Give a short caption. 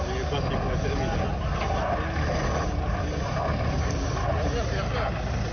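An off-road vehicle's engine runs with a steady low rumble while it crawls over rocky ground, with people's voices in the background.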